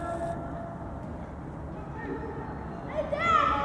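High-pitched young voices calling out across a football pitch, with one loud rising-and-falling shout a little after three seconds in.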